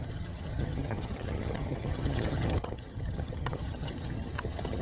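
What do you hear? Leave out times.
Mountain bike descending a rough dirt singletrack at speed: tyres rumbling over the trail with frequent knocks and rattles from the bike, and wind buffeting the microphone.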